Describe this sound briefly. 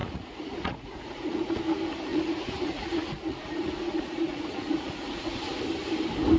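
Passenger train running at speed, heard from an open coach door: wheels clicking over the rails and rushing wind.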